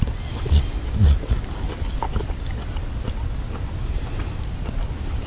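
A dog licking honey off a metal spoon: faint, irregular wet licks and smacks.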